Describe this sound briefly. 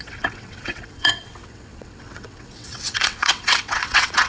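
Spoon mixing salmon salad in a ceramic mixing bowl.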